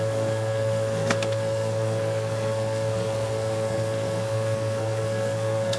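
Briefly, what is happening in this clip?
Steady machine hum with a constant mid-pitched tone, with a few light clicks of metal transmission valve-body parts being handled on a steel bench.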